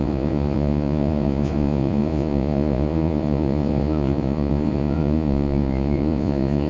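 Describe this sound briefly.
Airbus A320 cabin noise on final approach: a steady rumble of engines and airflow heard from a window seat by the wing.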